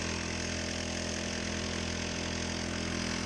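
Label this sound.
outboard engine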